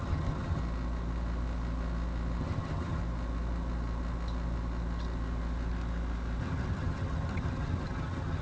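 Steady low hum with an even hiss over it, unchanging in level, and a couple of faint small clicks about halfway through.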